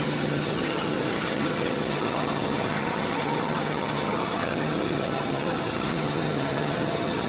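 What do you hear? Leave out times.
CNC milling machine cutting a balsa wood blank.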